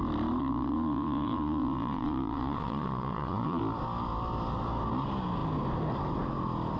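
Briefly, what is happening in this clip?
Motocross dirt bike engine running hard.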